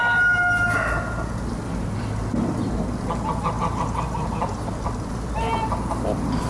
Via 1° Maggio, Bernate VA, Italia - Oche e un gallo presso un ruscello